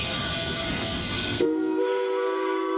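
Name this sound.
steam whistle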